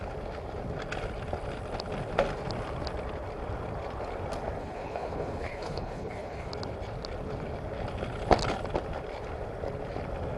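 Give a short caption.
Bicycle riding on a paved path: steady tyre and wind noise with scattered sharp rattles and knocks as the bike goes over bumps, picked up by a handlebar-mounted camera.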